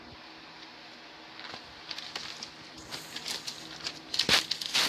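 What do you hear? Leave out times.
Pages of a paper Bible being turned and rustled while leafing through it for a verse.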